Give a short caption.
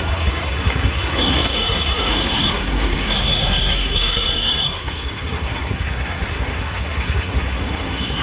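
Heavy rain hissing down on a wet street, with motor traffic passing over the flooded road.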